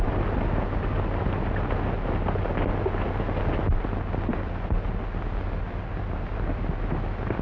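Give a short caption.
Scuffling and blows of a fistfight on an old 1930s film soundtrack: scattered short thuds over a steady low hum and hiss.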